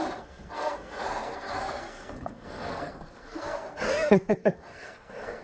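Stair-climbing hand truck loaded with an old boiler creaking and rubbing as it works on the stairs, with squeaky rising-and-falling creaks near the start. A quick cluster of loud, sharp squeaks about four seconds in.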